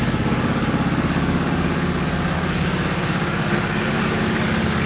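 Palm kernel processing machinery running steadily: a low, even drone with a fast pulse.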